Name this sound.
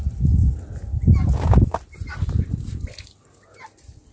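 poultry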